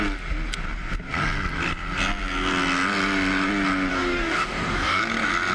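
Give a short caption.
Motocross bike engine at race pace, heard from a camera mounted on the bike.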